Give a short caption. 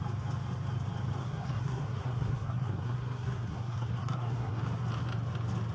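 A three-wheeler auto-rickshaw's engine running steadily as it drives along a dirt track, heard from inside the cab.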